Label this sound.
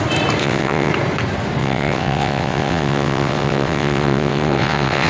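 traffic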